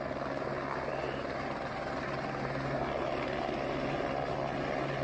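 Eurocopter AS350 Écureuil light single-engine helicopter hovering low, its main rotor and turbine running with a steady, fast blade chop. It cuts off abruptly near the end.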